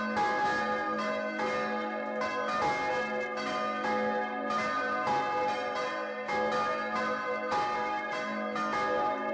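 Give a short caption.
Three swinging church bells, cast in 1850 and tuned to G♯3, C4 and D♯4, ringing together in a mixed peal heard close up inside the belfry.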